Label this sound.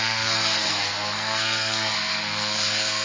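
motor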